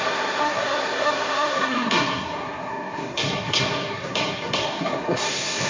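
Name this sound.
tyre changer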